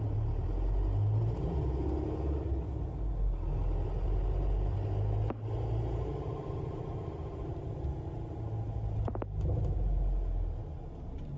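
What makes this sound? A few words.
bus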